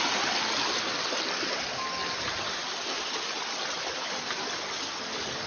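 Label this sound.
stream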